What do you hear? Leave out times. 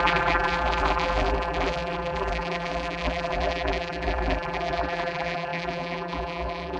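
Airbus A330-300's General Electric CF6 turbofan engines running as the airliner rolls along the runway.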